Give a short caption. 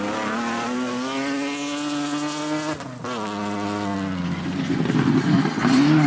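Rally car engines revving hard as cars drive past on a gravel stage.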